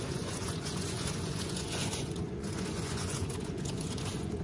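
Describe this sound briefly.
Tissue paper crinkling and rustling as it is handled and pulled back by hand, continuously, over a steady low background rumble.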